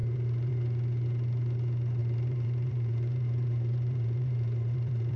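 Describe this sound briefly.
Jet benchtop lathe running steadily, a constant low motor hum as it spins a pen blank on the mandrel for wet sanding.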